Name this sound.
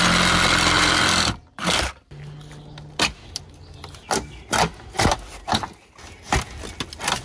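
power tool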